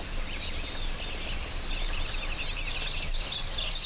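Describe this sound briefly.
Outdoor ambience of insects and birds: a steady high insect drone that breaks off every so often.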